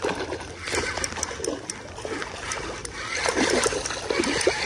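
Light, irregular water splashing that grows busier over the last second or so: a hooked speckled trout thrashing at the surface as it is brought in.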